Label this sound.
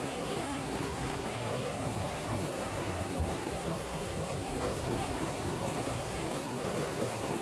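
river water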